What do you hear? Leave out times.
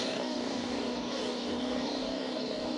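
Stihl MS 381 two-stroke chainsaw running at high revs.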